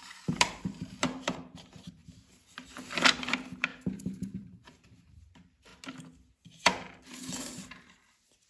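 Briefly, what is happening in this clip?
Chalky white bars clacking and knocking against each other and the tray as they are picked up and set down. The clatter comes in bursts.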